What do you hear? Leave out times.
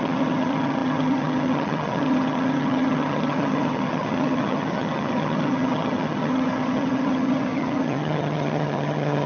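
Steady machine drone heard from inside a silage truck's cab: the truck's engine running with a Krone BiG X 1100 forage harvester chopping alongside, under one steady hum that wavers slightly.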